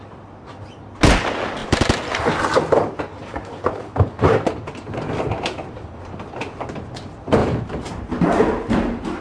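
A sudden loud bang about a second in, then a quick burst of four or five sharp cracks, followed by a long stretch of irregular bangs and knocks that dies away near the end.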